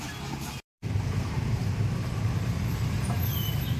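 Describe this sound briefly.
Street traffic noise.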